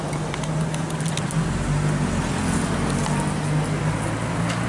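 An engine running with a steady low hum, which steps up slightly and gains more rumble about one and a half seconds in. Light scattered clicks and knocks sit over it.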